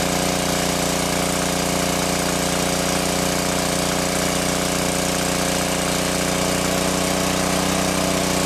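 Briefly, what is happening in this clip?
Small engine of a water pump running steadily, pumping water out of a lake.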